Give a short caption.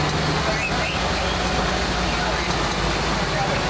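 Open-sided safari truck driving, its engine running steadily under rough, crackling road and wind noise.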